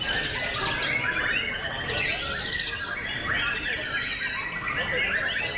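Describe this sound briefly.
Many white-rumped shamas (murai batu) singing at once in a contest, a dense, continuous tangle of rapid chirps, whistles and harsh calls, with voices murmuring underneath.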